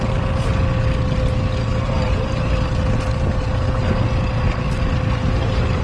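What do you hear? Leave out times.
Boat motor running steadily at trolling speed, a constant drone with a steady whine over it.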